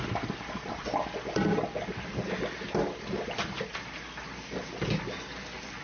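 Pasta water and penne poured from a pot into a stainless steel colander in a metal sink, splashing and draining. Three sharp metal knocks, plus a few lighter clicks, come as the pot and colander are handled and shaken.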